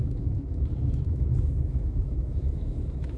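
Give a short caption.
Car driving through town traffic, heard from inside the cabin: a steady low rumble of engine and tyre noise.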